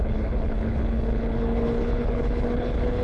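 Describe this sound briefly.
Lotus race car engine heard from inside the cockpit, running at full throttle and climbing in pitch through the gears with drops at the shifts.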